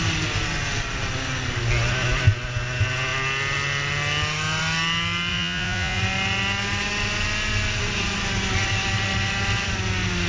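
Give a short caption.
Racing kart engine running at full race pace, heard onboard. Its pitch climbs on the straights and drops sharply under braking into the corners, several times over.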